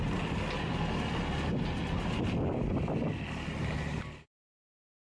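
Universal M25XPB marine diesel idling steadily at about 1500 RPM in reverse, its wet exhaust discharging cooling water in big gulps now that the raw-water pump has a new impeller. The sound cuts off suddenly about four seconds in.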